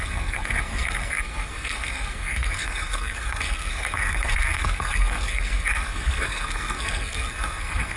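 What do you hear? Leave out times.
Moving river water rushing and splashing against a canoe's hull as it runs down a riffle, a steady wash with many small, irregular splashes and a few sharper slaps.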